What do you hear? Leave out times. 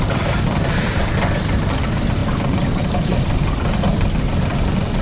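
Steady low wind rumble buffeting the microphone.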